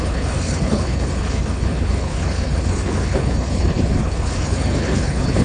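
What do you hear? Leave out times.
Steady engine drone with a strong low rumble and a faint high whine, from heavy machinery and aircraft on an airfield ramp.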